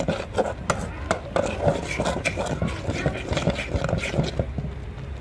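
A spatula scraping and knocking against a pan while stirring a sizzling, frying fish paste, in quick irregular strokes. The stirring stops a little before the end.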